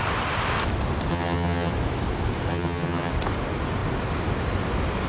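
Wind buffeting the microphone, a steady rumble with hiss, the brighter part of the hiss easing off about half a second in.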